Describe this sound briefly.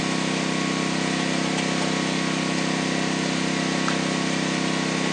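A small engine running steadily at constant speed, with a few faint knocks here and there.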